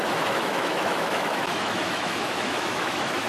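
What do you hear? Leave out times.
Rushing water of a rocky mountain stream spilling over a small cascade between boulders: a steady, even rush that jumps in level a few times.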